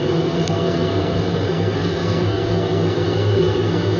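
Oil-fired industrial container washing machine running: a steady low machine hum under even noise, with one short tick under a second in.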